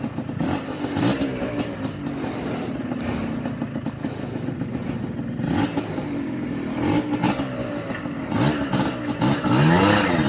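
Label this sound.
motorcycle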